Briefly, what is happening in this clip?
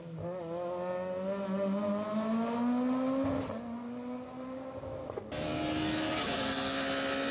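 Peugeot 207 S2000 rally car's two-litre, naturally aspirated four-cylinder engine at full race revs. Its pitch climbs through the gears and drops at each shift or lift.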